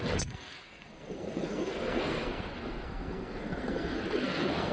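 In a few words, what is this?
waves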